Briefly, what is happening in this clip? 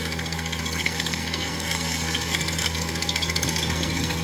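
Kubota DC-105X combine harvester's diesel engine running steadily while it cuts and threshes rice. A steady low hum sits under a noisy mechanical whir, and the sound slowly grows louder as the machine comes closer.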